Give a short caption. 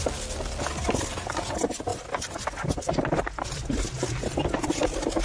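A stiff hand brush scrubbing plastic brush cutter parts in soapy water: quick, irregular scratching strokes mixed with splashing and sloshing water.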